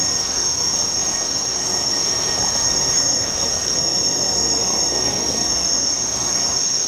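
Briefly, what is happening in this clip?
Radio-controlled aircraft's motor running steadily with a loud high-pitched whine, heard from the onboard camera along with wind rushing over the airframe.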